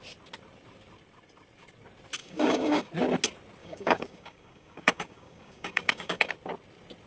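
Wooden pieces and hand tools being handled on a wooden workbench: a loud rattling clatter about two and a half seconds in, then a quick run of sharp clicks and knocks near the end.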